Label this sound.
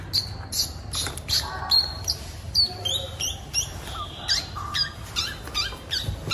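animal chirp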